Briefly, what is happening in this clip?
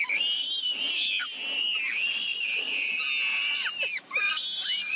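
A toddler screaming in a series of long, high-pitched wails with short breaks for breath.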